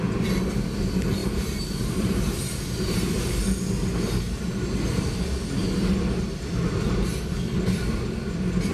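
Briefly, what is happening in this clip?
Freight train cars (tank cars and covered hoppers) rolling past close by: a loud, steady rumble of steel wheels on rail with clacking over the joints and, now and then, a thin high wheel squeal.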